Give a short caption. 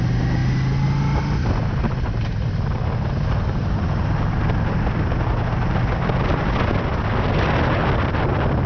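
Cruiser motorcycle engine running while riding.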